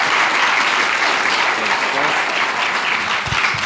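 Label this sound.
audience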